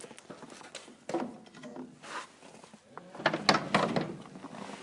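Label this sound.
barn door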